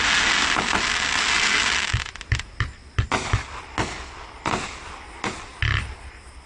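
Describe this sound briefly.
A fireworks display firing a rapid string of sharp bangs and bursts.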